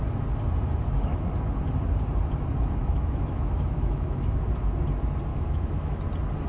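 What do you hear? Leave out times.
BMW 328i's turbocharged 2.0-litre inline-four running continuously under hard driving at track speed. It is heard inside the cabin together with tyre and road rumble.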